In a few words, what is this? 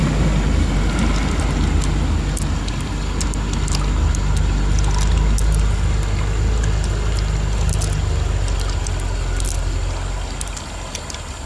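pearls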